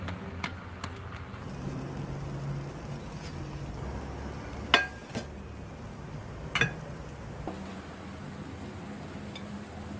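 Kitchen handling sounds: light clicks of a spatula against a frying pan, then two sharp clinks about two seconds apart, the first with a short ring, as the pan is tipped over a ceramic plate to turn out an omelette. A steady low hum runs underneath.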